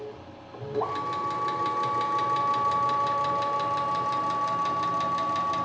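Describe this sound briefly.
PM-727M mill's X-axis table traversing, driven by its stepper motor and ball screw.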